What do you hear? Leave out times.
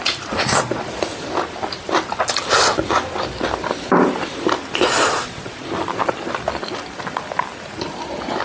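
Wet chewing and mouth smacking of someone eating cooked pork stomach and intestine by hand. It comes as many short, irregular clicks.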